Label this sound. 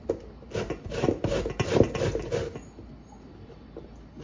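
grater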